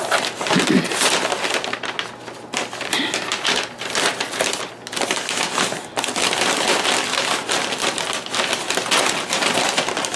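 Newspaper packing paper crinkling and rustling as hands pull it apart, in irregular crackles with one sharper crackle about nine seconds in.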